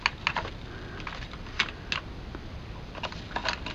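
Single eyeshadow compacts clicking and clattering against each other and the box as they are picked up and set down, in scattered bursts of light clicks.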